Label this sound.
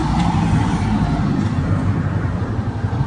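vehicle engine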